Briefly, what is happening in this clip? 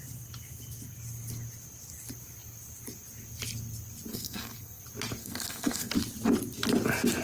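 A windshield wiper puller being worked against a gear pressed onto a phonograph spring-barrel shaft.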